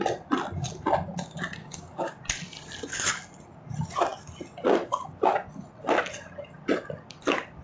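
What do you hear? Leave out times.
Close-miked crunching and chewing of refrozen powdery ice.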